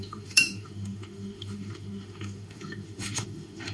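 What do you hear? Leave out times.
Someone eating crunchy cornflake-crusted baked chicken: scattered small crunches and clicks.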